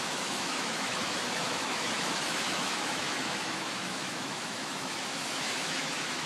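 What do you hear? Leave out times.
Heavy rain pouring down: a loud, steady rush of water.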